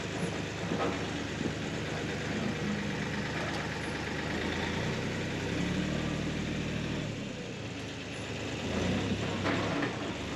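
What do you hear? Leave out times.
Bobcat CT2040 compact tractor's three-cylinder diesel engine running, its speed stepping up and down as the front loader scoops and dumps dirt. There are a few sharp knocks from the loader and bucket along the way.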